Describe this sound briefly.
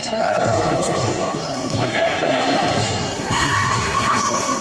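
Basketball bouncing on a hardwood gym floor during a game, with players' shouts echoing in the large hall.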